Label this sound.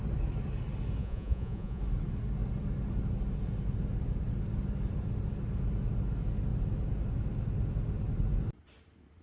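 car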